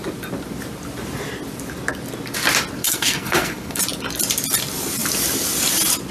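Foil wrapper of a chocolate bar being handled, crinkling faintly, with a few sharp crackles about one and a half to three and a half seconds in.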